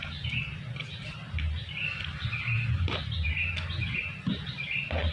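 A bird chirping in short high notes, about two a second, with two sharp clicks about two and a half and four and a half seconds in.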